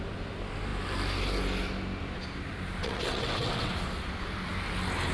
Sec., Nanjing E. Rd., East Dist., Taichung City - Site construction sound
Site construction sound, Traffic sound, Excavator, Binaural recordings, Sony PCM D100+ Soundman OKM II